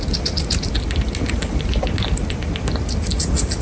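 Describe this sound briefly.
Baby squirrel chewing and nibbling a grape: faint, quick wet clicks in short clusters.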